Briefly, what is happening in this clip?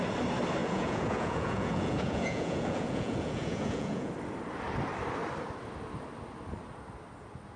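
Freight wagons of an intermodal train rolling past at speed, their wheels rumbling on the rails with a rapid run of clicks.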